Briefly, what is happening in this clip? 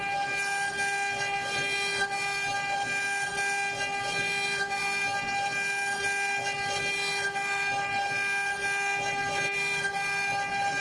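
CNC router (Twitte CNC-1325) milling a relief into a wooden board at a 6000 mm/min feed: the high-speed spindle gives a steady, high whine with several overtones, over the rough noise of the cutter in the wood.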